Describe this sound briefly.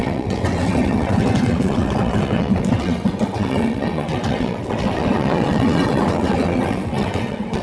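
Rajdhani Express LHB passenger coaches passing fast.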